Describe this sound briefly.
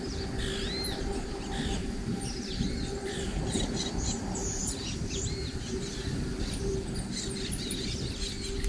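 Birds calling at dawn: many short arched chirps and a few rapid trills, over a low steady hum.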